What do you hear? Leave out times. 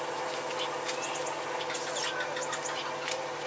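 A steady droning hum.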